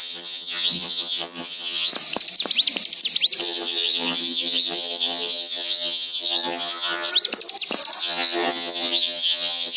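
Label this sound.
prinia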